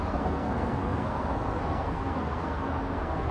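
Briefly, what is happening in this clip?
Steady drone of road traffic with a faint low hum running through it.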